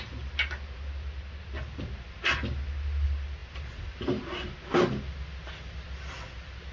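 Scattered small clicks and knocks of metal hardware and wooden crib parts being handled while bolting a crib's side rail to its headboard, with two louder knocks, the first about two and a half seconds in and the second about five seconds in. A low steady hum runs underneath.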